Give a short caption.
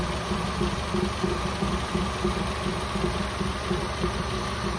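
Nissan Serena (PC24) engine idling with an abnormal bubbling noise from the intake system, like water boiling.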